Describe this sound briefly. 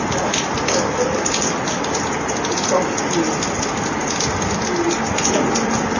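Steady rain falling on a station platform, with many sharp drop ticks, and a bird cooing softly a few times.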